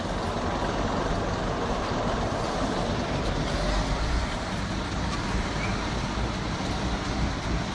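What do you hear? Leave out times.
Steady traffic noise with a strong low rumble, with no single event standing out.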